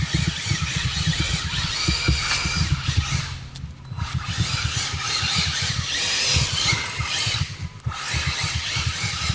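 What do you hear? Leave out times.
ARRMA Infraction 6S RC car's brushless motor whining up and down in pitch with the throttle, with tyre squeal on asphalt as it drifts. It is run flat out with its cooling fans off, its ESC hot enough to go into thermal shutdown.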